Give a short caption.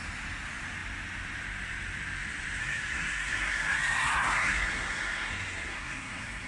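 Steady outdoor rumble and hiss, with a road vehicle passing close by.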